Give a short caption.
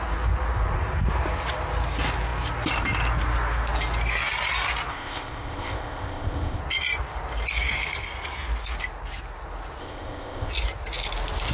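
A hand trowel scraping and rubbing wet mortar along the joints of a glass block window, in several short strokes. A steady high insect drone sounds behind it.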